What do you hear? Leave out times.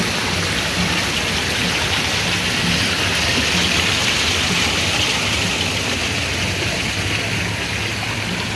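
Running water.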